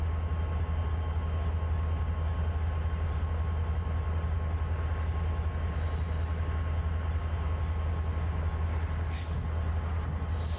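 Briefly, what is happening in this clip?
Diesel-electric locomotives idling: a steady deep drone with a thin, unchanging whine above it.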